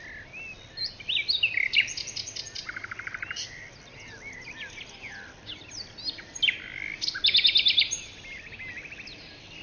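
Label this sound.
bird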